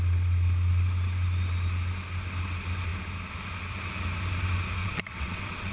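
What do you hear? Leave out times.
Paramotor engine running steadily in flight.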